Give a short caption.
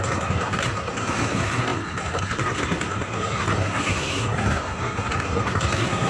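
Shopping-mall ambience: a steady hum and hiss with a faint, steady high tone running through it and a few soft clicks.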